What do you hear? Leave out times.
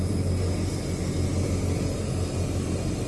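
De Havilland Canada DHC-6 Twin Otter floatplane's Pratt & Whitney PT6A turboprop engines running, heard from inside the cabin.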